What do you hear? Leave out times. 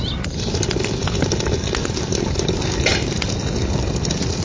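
A metal ladle stirring and clinking in a steel cooking pot over a wood fire, with scattered sharp clicks throughout. Faint birds chirp in the background.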